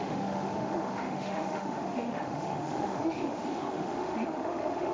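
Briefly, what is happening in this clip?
C151 metro train with Mitsubishi GTO-chopper traction running through a tunnel, heard from inside the car: a steady, loud rumble of wheels and running gear with a constant low hum.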